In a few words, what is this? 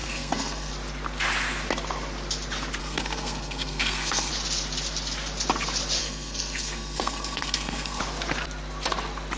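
tennis ball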